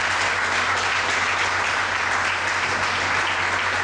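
Audience applause: many hands clapping in a sustained, even burst.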